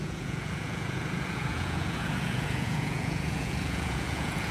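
Steady low engine rumble of a motor vehicle running, growing slightly louder about two seconds in.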